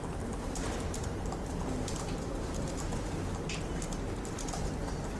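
Typing on a computer keyboard: scattered, irregular key clicks over a steady low background hum.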